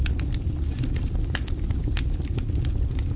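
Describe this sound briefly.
Wood campfire crackling.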